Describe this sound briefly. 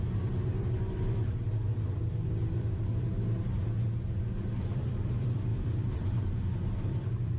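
Daihatsu Charade GTti's 993 cc turbocharged three-cylinder engine running hard at high revs, heard from inside the stripped-out race car's cabin.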